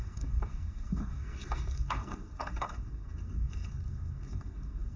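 Small hand screwdriver turning a stainless steel mounting screw into a scooter's controller board: scattered light clicks and scrapes of metal, heard over a low rumble.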